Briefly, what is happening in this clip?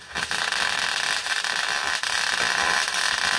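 Electric arc welding on half-inch rebar.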